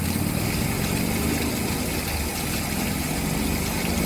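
Garden-hose water running steadily into a plastic ice-cube-tray water dish as the automatic waterer fills it extra long, letting it overflow. A steady rush with a faint low drone underneath.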